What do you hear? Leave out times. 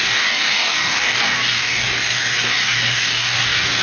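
Small battery-powered TrackMaster toy train motor and plastic gears running steadily, a continuous whirring hiss over a low hum.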